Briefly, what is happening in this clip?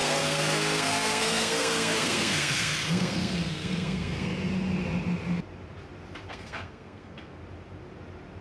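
Twin-turbo 454 small-block Chevy V8 on an engine dyno making a full-throttle pull.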